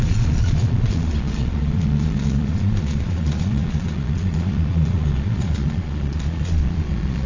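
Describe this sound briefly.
City bus heard from inside the cabin: a low running hum while it stands.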